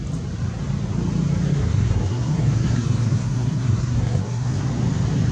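Steady low background rumble that grows a little louder about a second in.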